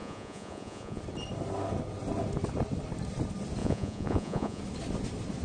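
Lisbon street tram running along the track, heard from on board: a steady low rumble of wheels and motor with a clatter of knocks and rattles from the wheels on the rails, growing louder about two seconds in.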